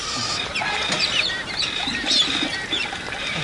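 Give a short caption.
Birds calling and chirping, many short irregular calls overlapping throughout.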